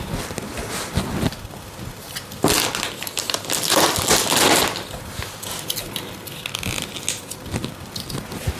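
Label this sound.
plastic film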